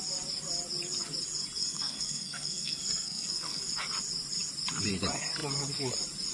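Crickets chirring in a steady, evenly pulsing night chorus, with scattered light clicks and a brief low voice about four and a half seconds in.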